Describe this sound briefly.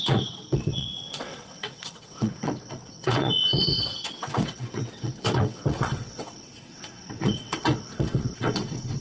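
Scattered small clicks and knocks of pliers gripping and working a painted knob that is glued, not screwed, onto a wooden drawer front. Short high bird chirps come now and then, over a steady faint high whine.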